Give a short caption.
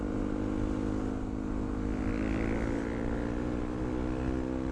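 Yamaha WR155R's single-cylinder four-stroke engine running steadily under way.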